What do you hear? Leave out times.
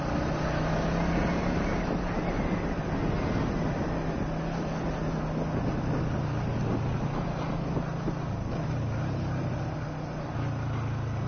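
Motorcycle engine running under way, with wind and road noise.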